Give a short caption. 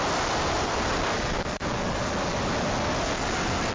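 FPV racing quadcopter's brushless motors and propellers, heard through the onboard camera's microphone as a rushing wind noise with a motor whine that rises and falls in pitch.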